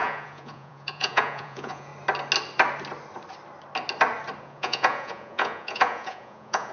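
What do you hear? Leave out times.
Hand wrench working a corroded nut off the stem of a brass ball valve.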